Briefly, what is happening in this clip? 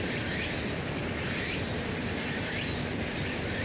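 Outdoor insect chorus.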